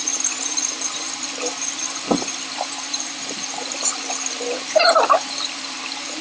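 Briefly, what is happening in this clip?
Wet mouth sounds of eating juicy lansones: scattered small clicks and smacks as the fruit is peeled and chewed.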